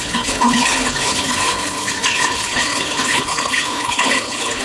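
White wine poured in a steady stream from a bottle into a large glass jar, splashing into the wine already collecting at the bottom.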